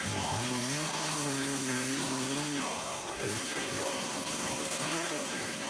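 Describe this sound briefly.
Chainsaw engine running.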